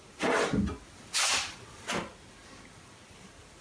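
Three short handling noises in the first two seconds or so as a caulk gun is squeezed and worked along a wooden frame, laying a bead of caulk around denim insulation.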